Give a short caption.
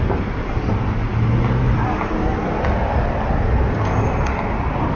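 Downtown street traffic: cars and other vehicles running and passing with a steady engine and tyre rumble.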